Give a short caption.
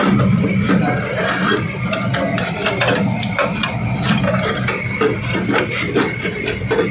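Irregular clicks, taps and rubbing as hands handle the plastic housing and wiring of a FANUC drive module.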